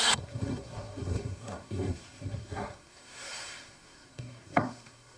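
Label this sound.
router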